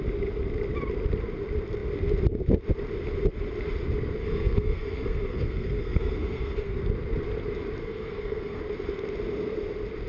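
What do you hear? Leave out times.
Skis sliding and scraping over packed snow during a fast downhill run, with wind rushing over the camera microphone.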